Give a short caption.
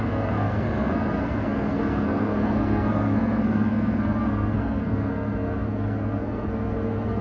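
Mount Washington Cog Railway diesel locomotive running steadily under load as it pushes a passenger coach up the steep rack grade.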